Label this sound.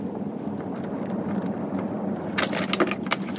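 heat gun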